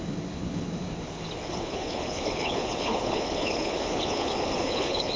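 Outdoor ambience: a steady rushing noise with small birds chirping, taking over about a second in from a low hum that fades out.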